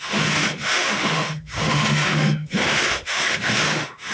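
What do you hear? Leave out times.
Wood rubbing and sliding on wood.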